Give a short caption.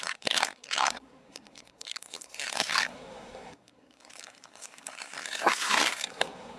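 Car tyre slowly rolling over and crushing objects on asphalt, close to the microphone.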